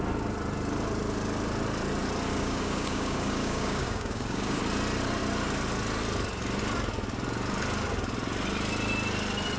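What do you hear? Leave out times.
Small tractor engine running steadily at an even speed, with no break.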